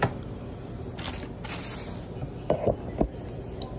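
Handling noise from a phone being carried and set in place: a knock just after the start, a short rustle about one and a half seconds in, then three sharp knocks in quick succession about three seconds in.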